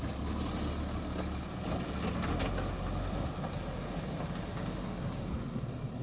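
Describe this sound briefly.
JCB 3DX backhoe loader's diesel engine running under load, its revs rising and falling as the front bucket pushes into a pile of stones, with a few sharp knocks of stones clattering against the bucket.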